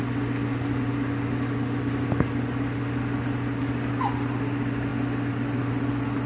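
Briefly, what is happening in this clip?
Steady low electric motor hum that holds an even pitch throughout.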